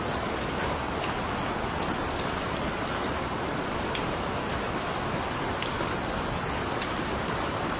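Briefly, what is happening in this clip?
Steady gentle rain falling, an even hiss with scattered sharp ticks of single drops, a few of them louder.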